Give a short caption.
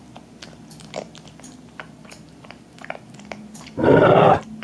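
Pug puppy asleep: faint clicks and smacks from its mouth and snout.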